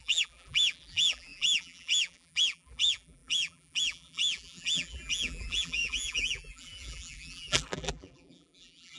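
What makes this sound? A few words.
whistling duck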